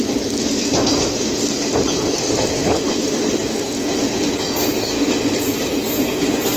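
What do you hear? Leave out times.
Passenger train coaches running along the track, heard from on board: a steady rumble and rattle.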